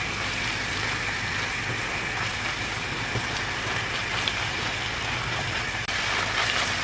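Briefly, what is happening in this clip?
Minced meat and onions sizzling steadily in a non-stick frying pan while a silicone spatula stirs them.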